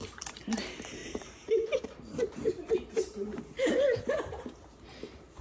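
A black Labrador puppy licking a spatula, with a quick run of short wet smacking licks. A person laughs softly through the middle.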